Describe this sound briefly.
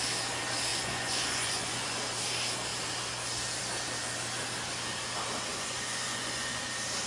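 Handheld hair dryer running steadily, blowing air through wet hair: an even rush of air over a low motor hum.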